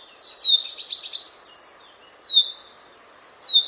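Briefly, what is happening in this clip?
Common chaffinch (Fringilla coelebs) vocalising.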